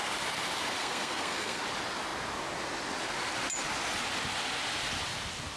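Small waves breaking and washing up a sandy beach, a steady rush of surf, with one sharp click about three and a half seconds in.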